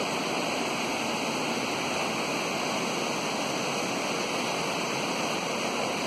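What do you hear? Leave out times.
Misol-Ha waterfall pouring, heard from inside the grotto at the falls: a constant, dense rush of falling water.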